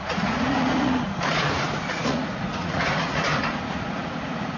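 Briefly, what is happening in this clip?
Mack LR garbage truck with a Heil automated side-loader body.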